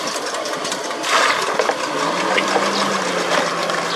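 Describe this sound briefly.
Water splashing and sloshing as a long-handled net is pushed through floating trash and debris.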